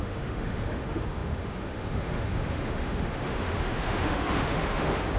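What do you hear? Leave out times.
Rough surf washing and breaking, with wind buffeting the microphone.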